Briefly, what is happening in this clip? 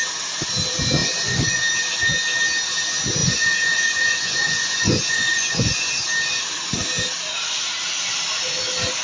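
Angle grinder grinding the top of a welded steel lathe bed to level it: a steady high whine, the motor note dipping briefly each time the disc bites.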